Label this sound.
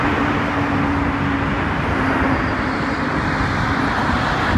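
road traffic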